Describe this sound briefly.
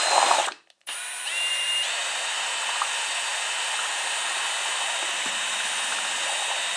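Cordless drill spinning a kitchen hand-mixer beater to stir a gallon can of paint primer: a steady motor whine.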